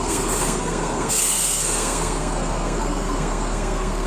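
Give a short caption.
A bus engine running steadily.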